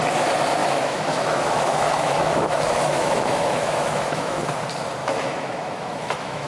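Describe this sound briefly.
Longboard wheels rolling on a concrete floor.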